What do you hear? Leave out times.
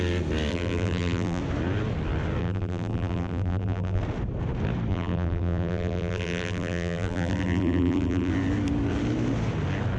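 Dirt bike engine revving hard and backing off again and again as it is ridden.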